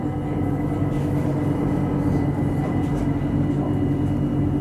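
BTS Skytrain electric train running at a steady pace, heard from inside the car: a continuous rumble of wheels on rails with a steady electric motor whine of several unchanging tones.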